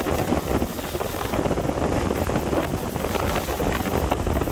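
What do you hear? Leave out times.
Strong wind buffeting the microphone: a loud, gusty rumble that rises and falls.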